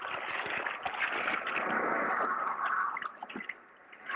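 Wet laundry scrubbed on a washboard in soapy water: a steady splashing rub that eases off about three and a half seconds in and picks up again near the end.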